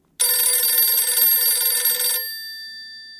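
Desk telephone's electromechanical bell ringing: one ring of about two seconds that starts suddenly about half a second in, after which the bell's tones die away.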